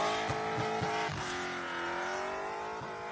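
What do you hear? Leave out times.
Supercharged burnout car's engine held at high revs with the rear tyres spinning and smoking.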